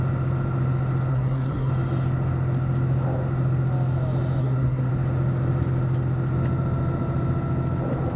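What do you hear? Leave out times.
JR Central Series 85 diesel multiple unit running at speed, heard from inside the lead car: the steady drone of its diesel engines with a steady high whine above it, over the noise of the wheels on the rails.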